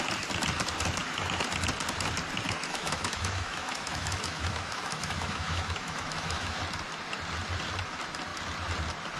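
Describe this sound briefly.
HO scale model trains, an EF65-hauled freight and an E5 Shinkansen, running across a model truss bridge on KATO Unitrack.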